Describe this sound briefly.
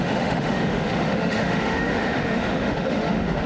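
Empty flat wagons of a freight train rolling past close at speed: a steady, loud noise of wheels running on the rails.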